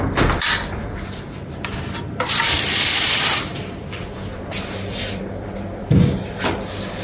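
Kitchen handling sounds: a few soft knocks near the start, a rustling hiss about two and a half seconds in, and a sharp thump, the loudest sound, a little past the middle, followed by a couple of lighter knocks.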